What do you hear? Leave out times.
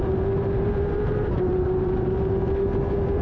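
F1000 single-seater race car's Suzuki motorcycle-derived engine at racing speed from the cockpit. The revs drop under braking and downshifts, wind up again through the gears and waver through a run of corners.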